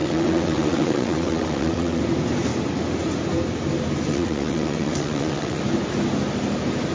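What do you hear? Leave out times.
Isuzu Erga city bus's V8 diesel engine running under way, heard from inside the cabin. Its note rises and falls several times with changes in speed.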